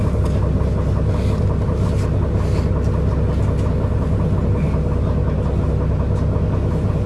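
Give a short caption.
Isuzu Erga city bus engine idling steadily while the bus stands at a stop, heard inside the passenger cabin, with a few light clicks.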